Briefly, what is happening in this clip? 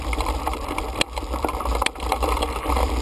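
Mountain bike riding over a rocky dirt trail, heard through a bike- or rider-mounted action camera: a steady wind rumble on the microphone, with rattling and frequent sharp knocks as the tyres hit stones and the bike shakes over the rough ground.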